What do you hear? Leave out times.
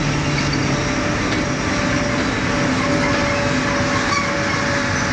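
A train with SŽ class 363 electric locomotives rolling past close by: a steady rumble of wheels on the rails that grows louder.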